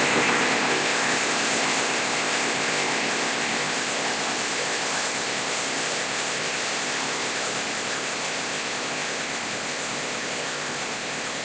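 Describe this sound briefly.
Small waterfall pouring into a rocky plunge pool: a steady, unbroken rush of falling water.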